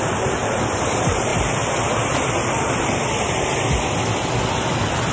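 Steady rush of water pouring out of a small concrete channel outlet.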